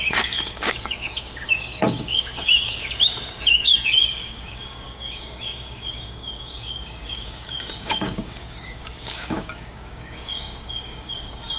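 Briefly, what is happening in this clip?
Small birds chirping and singing: many short, quick calls, some rising and some falling.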